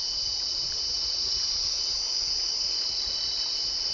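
A chorus of insects buzzing in one steady, high-pitched, unbroken drone.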